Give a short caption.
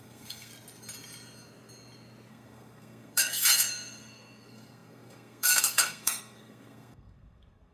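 Tableware clinking as a teppanyaki steak is finished.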